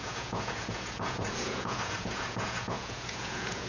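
Wooden pencil writing on paper: a run of quick scratches and about seven sharp taps as a word is written.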